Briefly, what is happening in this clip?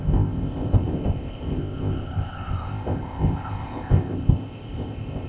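Seven-car JR Kyushu electric multiple-unit train, including 817 series 3000 cars, running into a station and braking to a stop. The wheels clatter over rail joints as the cars pass.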